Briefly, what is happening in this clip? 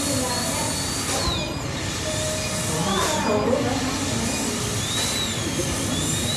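High-speed dental handpiece (air-turbine drill) running with the hiss of its air and water spray, its high whine rising and falling with load.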